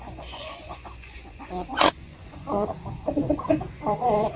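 Hens clucking in a run of short, wavering calls over the last two seconds, with a single sharp click about two seconds in.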